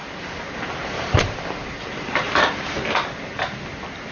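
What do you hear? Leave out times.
Handling noises as a cat is picked up and held.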